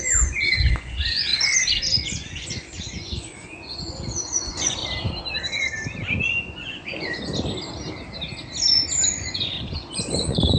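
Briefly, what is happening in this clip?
Several small birds chirping and trilling in the trees throughout.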